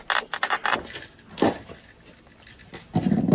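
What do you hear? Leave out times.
Electrical wires being handled and a plastic wire nut twisted on by hand inside a metal electrical box.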